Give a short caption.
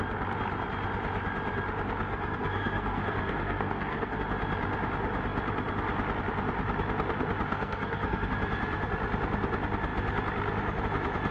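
Bell 212 helicopter running on the ground with its two-bladed main rotor turning: a rapid, even blade chop under a steady high whine from its twin turboshaft engines.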